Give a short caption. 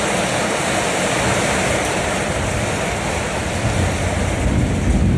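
Steady rain falling, an even hiss with no pitch.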